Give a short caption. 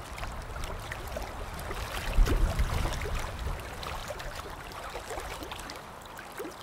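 Aquarium water gurgling and trickling steadily.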